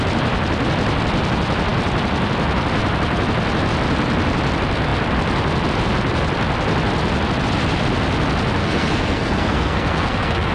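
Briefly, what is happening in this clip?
Loud, steady wind rush buffeting the microphone over the engine of an open-cockpit autogyro in flight.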